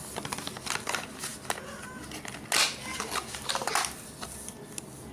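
A small paperboard cosmetics carton being opened and handled: light rustles and taps, a sharp snap near the middle, and a few more clicks about a second later.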